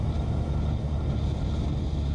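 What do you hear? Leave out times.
Heavy wind roar on a motorcycle-mounted camera while riding at road speed, with the motorcycle's engine running underneath as a steady low rumble.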